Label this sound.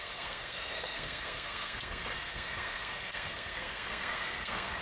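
steam locomotive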